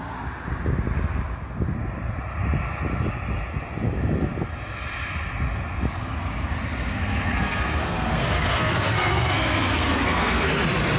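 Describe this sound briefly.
Boeing 737 jet airliner on landing approach with its gear down, passing low overhead.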